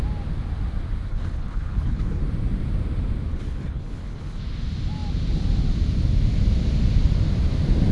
太麻里海岸, Taitung County - at the seaside
at the seaside, Bird cry, Sound of the waves, Beach, traffic sound
Taimali Township, Taitung County, Taiwan, 3 April 2018